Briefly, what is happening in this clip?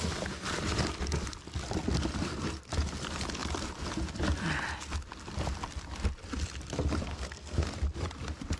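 Rubbish being rummaged through by hand in a dumpster: continuous rustling and crinkling of plastic and packaging, broken by frequent knocks and clatters of items being moved.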